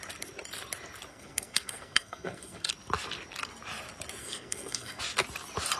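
Chopsticks clicking and scraping against a ceramic rice bowl as rice is shovelled into the mouth, with chewing sounds. The clicks are sharp and irregular.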